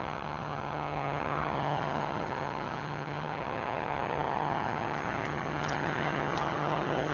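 Road traffic passing close by: tyre and engine noise swelling and fading as cars go past, over a faint low engine hum.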